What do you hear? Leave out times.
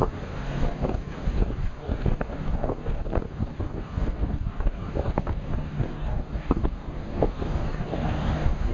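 Wind buffeting the microphone over the steady low drone of a small boat's outboard motor under way, with water noise along the hull.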